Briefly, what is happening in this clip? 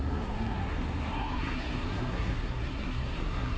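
Electric motor and gear whine of an RC4WD Desert Runner 1/10 scale truck driving, the pitch rising and falling with the throttle over a steady low rumble.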